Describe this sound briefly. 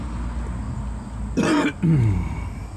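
Scattered light clicks and knocks of handling close to the microphone.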